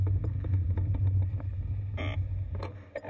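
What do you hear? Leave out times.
Loud, steady low rumble of wind and road vibration on a seat-post-mounted GoPro Hero 2 as the bicycle rides through city traffic, with a few sharp knocks from bumps in the road.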